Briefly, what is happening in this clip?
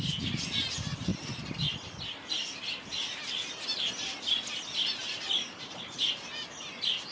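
Many small aviary parrots chirping and chattering continuously, a busy stream of short high calls.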